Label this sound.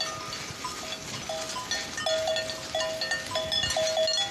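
cowbell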